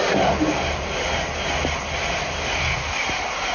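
LNER Azuma (Hitachi Class 800-series) high-speed train passing close at speed: a loud rush of air and wheel-on-rail noise with a deep rumble that drops away about three seconds in, and a few sharp clicks.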